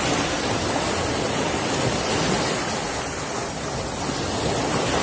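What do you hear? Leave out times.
Sea of Azov surf: rough waves breaking and foaming onto the shore in a steady wash.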